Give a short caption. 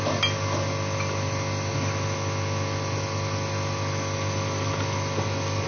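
Kitchen sounds over a steady hum, with a couple of sharp clicks.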